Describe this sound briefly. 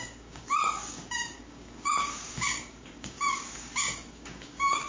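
Short high-pitched squeaks, repeated irregularly and some in quick pairs, as a small dog plays with a plush toy. Before them comes a quick run of clicks.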